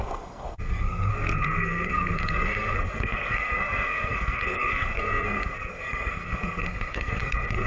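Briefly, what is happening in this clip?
Danchee RidgeRock RC truck's electric motor and gears whining steadily as it drives through snow, heard from a camera riding on the truck, with scattered sharp knocks and rattles as it bumps along.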